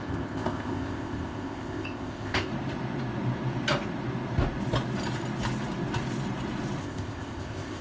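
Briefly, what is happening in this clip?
Steady kitchen hum with occasional sharp clinks and knocks of pots, pans and utensils during cooking.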